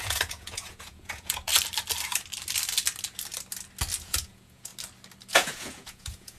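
Cardboard trading card box being opened by hand: the flaps and sleeve crackle and rub, and foil card packs crinkle as they are pulled out and set down, with a run of small clicks and one sharp tap about five and a half seconds in.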